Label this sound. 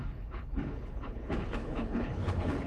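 train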